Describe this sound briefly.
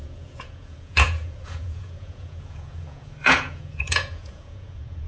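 Wooden handled rolling pin rolling out chapati dough on a granite countertop: a few sharp knocks and clicks.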